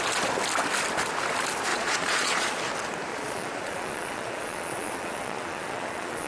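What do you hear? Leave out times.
Steady rush of a shallow river running over pebbles.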